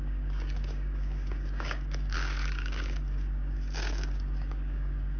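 Gold-tone metal chain strap of a small Chanel flap bag jingling and rattling as it is handled, loudest in two bursts about two and a half and four seconds in. A steady low hum runs underneath.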